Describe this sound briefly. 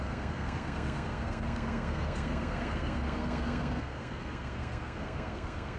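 Street traffic noise.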